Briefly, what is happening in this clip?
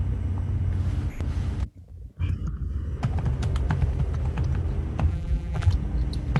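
Computer keyboard typing heard through a video-call microphone.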